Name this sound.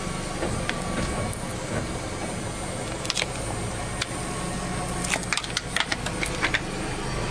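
plastic breaking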